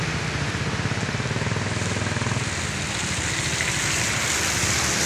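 Rain falling at a wet road junction, with steady low traffic rumble. A car's tyres hiss on the wet asphalt, growing louder over the last couple of seconds as it approaches.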